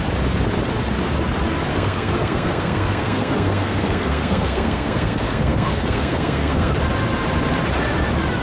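Steady wind roar and low rumble on the microphone of a motorcycle's handlebar camera at riding speed, with hiss from tyres on wet asphalt.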